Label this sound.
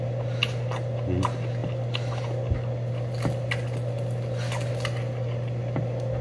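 chopsticks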